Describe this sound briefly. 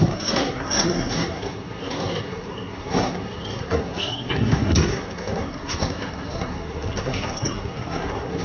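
Lorry cab rattling and knocking as the truck rolls slowly over a rough dirt track.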